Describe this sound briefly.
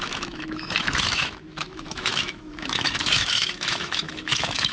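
Hands rummaging through a pile of small plastic action figures and accessories, the toys knocking together in a dense, continuous clatter of clicks.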